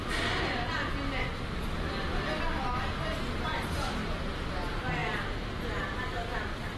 北門市場, Hsinchu City - in the market
At the door of the market, Binaural recordings, Sony PCM D100+ Soundman OKM II
Hsinchu City, Taiwan